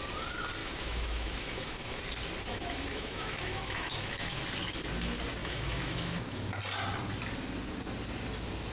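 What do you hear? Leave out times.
Moong dal bonda batter balls deep-frying in hot oil in a kadai.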